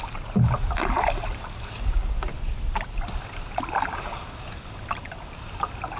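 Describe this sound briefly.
Canoe paddling on calm water: irregular paddle splashes, drips and water trickling along the hull.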